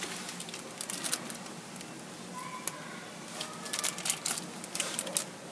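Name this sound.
remote control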